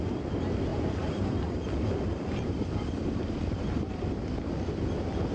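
Small inflatable boat (RIB) underway at low speed: a steady low motor rumble mixed with water washing along the hull and wind buffeting the microphone.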